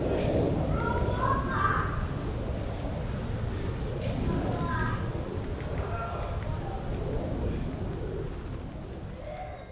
Morasko Nature Reserve - top of the hill
recorded on the top of Moraska hill. It's the highest point in the Poznan area at 153m. Some winter ambience, family approaching and sledding down the hill. (dony d50)